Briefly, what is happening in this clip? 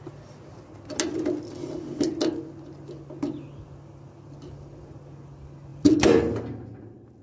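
Flatbed trailer cargo straps being released and stripped off: a run of clicks and clanks.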